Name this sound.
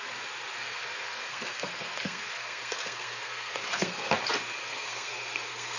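room noise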